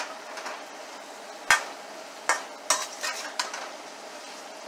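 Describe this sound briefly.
Metal spatula scraping and knocking against a frying pan as chopped ridge gourd with turmeric and salt is stirred, over a steady sizzle of frying. The strokes come irregularly.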